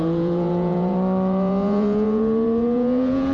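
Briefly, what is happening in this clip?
Motorcycle engine lapping a circuit at speed: the pitch climbs hard through the gears, stepping down at each upshift.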